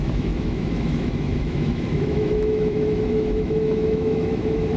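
Cabin noise inside a Boeing 737-300 taxiing after landing: a steady, loud low rumble from the engines at idle and the wheels rolling over the taxiway. A steady hum-like tone joins about two seconds in.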